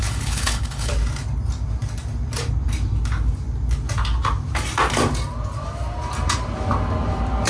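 Scattered light knocks and clatter of cooking gear being handled, with one sharper knock about four and a half seconds in, over a steady low rumble.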